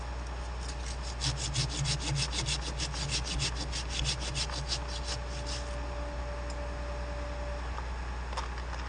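Hand pruning saw drawn quickly back and forth through the cut in a limb for about five seconds, working the kerf to make sure the piece is cut free.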